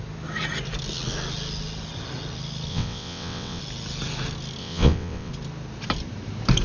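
BMX bike riding across a ramp: tyres rolling, then sharp knocks as it hits the quarter pipe and comes back, the loudest about four and a half seconds in and another near the end. A steady engine drone runs underneath.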